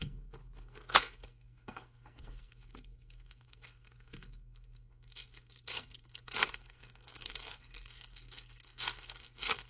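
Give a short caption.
Foil trading-card pack wrappers being torn open and crumpled by hand, making irregular crinkles, rips and sharp clicks, over a steady low hum.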